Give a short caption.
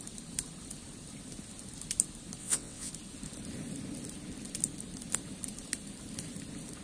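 Wood campfire of sticks and twigs burning and crackling, with sharp pops and snaps scattered over a steady hiss.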